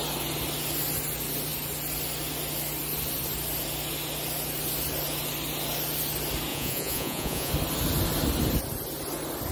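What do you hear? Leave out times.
Pressure washer running steadily: a constant motor and pump hum under the hiss of the high-pressure jet striking concrete.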